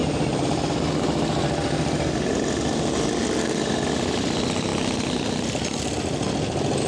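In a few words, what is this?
motorcycle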